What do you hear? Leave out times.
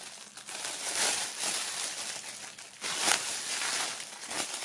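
Clear plastic film crinkling and rustling as it is pulled off a folded safety vest by hand, irregular, with several louder crackles.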